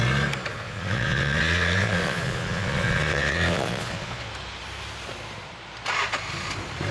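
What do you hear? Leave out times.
Off-road Nissan Patrol 4x4's engine revving up and down over and over under load as it climbs a snowy slope.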